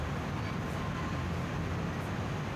臺北市立兒童育樂中心, Taipei City - Aircraft flying through
Aircraft flying through, Dogs barking, Traffic Sound, People walking in the park
Please turn up the volume a little
Zoom H6, M/S